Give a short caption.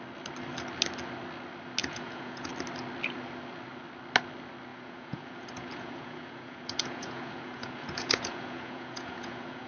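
Computer keyboard keystrokes and mouse clicks, faint, in short scattered clusters of a few taps with pauses between, over a faint steady hum.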